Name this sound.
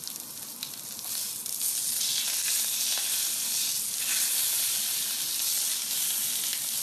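frying steak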